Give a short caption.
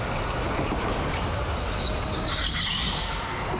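Electric go-kart driving fast on a smooth concrete track, heard as a steady low rumble.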